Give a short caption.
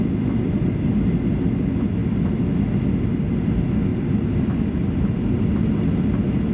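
Steady cabin noise inside a Boeing 737-800 on final approach with flaps down: a constant low rumble of the engines and rushing airflow, with a faint thin whine above it.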